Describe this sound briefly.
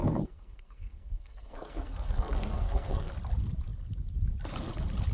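Canoe paddling: paddle strokes pulling through lake water, and water lapping along the hull.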